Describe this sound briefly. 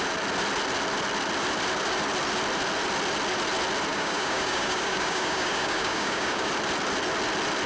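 Rail motor car (track speeder) engine running steadily as the car travels along the track, loud and unchanging throughout.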